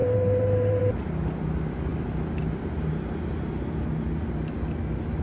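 A steady machine hum with a held tone cuts off about half a second in. It gives way to outdoor noise with a faint low engine drone that comes and goes, and a few small clicks.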